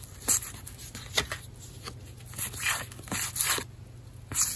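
1990 Upper Deck baseball cards being flipped through by hand, the glossy card stock sliding and flicking against the stack in a series of short, faint swishes.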